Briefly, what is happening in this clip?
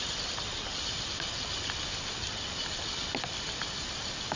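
Steady high chirring of insects at night, with a few scattered sharp clicks and taps.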